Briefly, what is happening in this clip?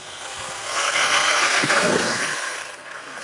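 HPI Vorza 1/8-scale radio-controlled buggy driving over loose sand.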